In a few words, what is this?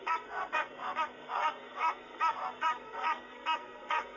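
animal call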